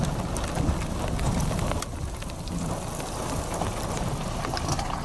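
Steady rain with wind rumbling on the microphone, and scattered sharp ticks of raindrops hitting it.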